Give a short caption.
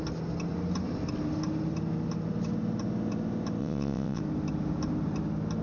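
6.7L Cummins turbo-diesel pulling hard under acceleration, heard from inside the cab as a steady engine drone while boost builds to about 17 psi. With the stock foam-lined intake baffle, little turbo whistle comes through.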